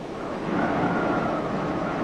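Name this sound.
rushing noise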